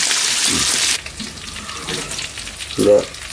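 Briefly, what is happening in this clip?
Marinated snakehead fish frying in shallow oil in a wide aluminium pan: a steady sizzle, with scattered clinks from a spoon basting the fish.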